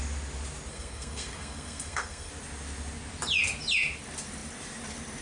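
A small bird chirping: short, high notes that sweep downward, one right at the start and two in quick succession about three and a half seconds in. A couple of faint clicks come in between.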